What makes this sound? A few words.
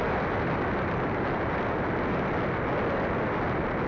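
wind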